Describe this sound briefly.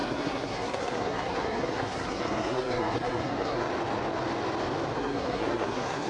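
A field of dirt late model race cars running laps, their 602 crate V8 engines making a loud, steady din without a break.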